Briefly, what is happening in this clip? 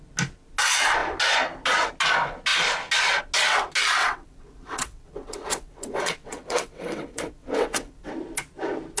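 Small magnetic balls clicking and snapping together as blocks of them are set down and joined.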